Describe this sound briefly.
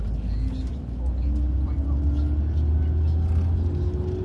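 Inside a moving coach: the low, steady rumble of engine and road, with the engine note slowly rising and falling a few times as the coach changes speed.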